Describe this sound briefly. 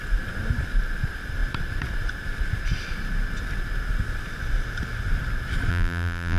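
Open-air ambience on a small boat on a river: uneven low wind rumble on the microphone with water moving against the hull, over a steady high hum.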